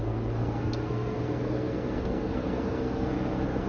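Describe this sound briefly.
A Tata Nano's 624 cc two-cylinder petrol engine heard from inside the cabin while driving slowly, its pitch rising and falling several times as it speeds up and eases off, over tyre and road noise.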